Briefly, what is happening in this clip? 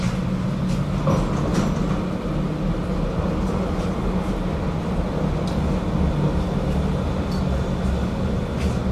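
Tram running along its track: a steady low hum with repeated knocks and rattles from the wheels on the rails.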